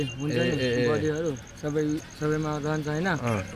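A person's voice with long, level-pitched syllables, at the same loudness as the talk around it; the speech recogniser picked out no words.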